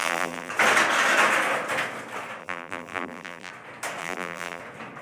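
Steel rolling-shutter slats scraping and rattling against each other and the frame as the rolled-up shutter is handled into place, with small knocks; the scraping is loudest about half a second in and then fades.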